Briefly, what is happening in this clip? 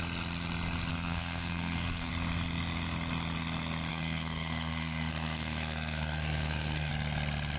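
A Farmall tractor's four-cylinder engine running hard as it pulls a weight-transfer sled.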